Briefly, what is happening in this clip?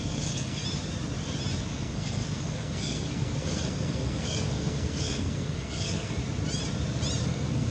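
Steady low outdoor rumble, like wind on the microphone.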